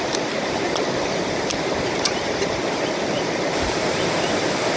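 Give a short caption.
Steady rush of a flowing river.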